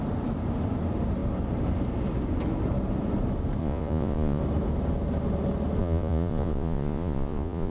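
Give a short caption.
Car driving, heard from inside the cabin.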